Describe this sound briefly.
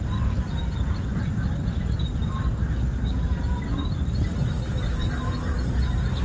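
Outdoor rural ambience: a steady low rumble with faint short bird chirps and insect calls, and no single event standing out.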